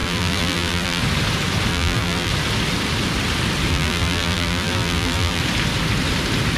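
Steady, even rush of water spilling over a weir.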